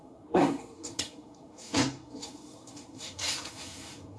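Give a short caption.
Kitchen clatter: dishes and utensils clinking and knocking in scattered clusters.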